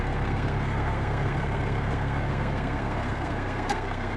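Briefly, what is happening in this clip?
Yanmar EF725T tractor's diesel engine running steadily while driving a mini round baler through its PTO, its note shifting a few times. A few sharp clicks from the machinery stand out over the running.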